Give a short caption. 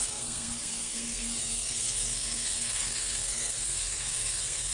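Rice and beef adobo frying in an aluminium pan: a steady sizzle, with a spatula stirring and scraping through it and now and then a clink or knock against the pan. A steady low hum runs underneath.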